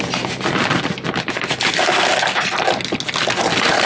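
Plastic bag crinkling and rustling as thawed frozen dubia roaches are tipped out of it into a plastic tub, with a dense run of small crackles and ticks.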